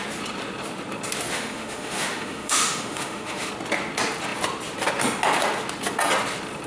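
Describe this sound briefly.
Foam board and card parts being handled and fitted onto a model car frame.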